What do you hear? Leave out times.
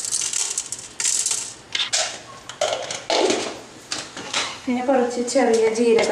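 Sharp clinks and taps of a measuring spoon against glass spice jars and an aluminium pressure cooker, with short scrapes of spices tipped in and jar lids handled.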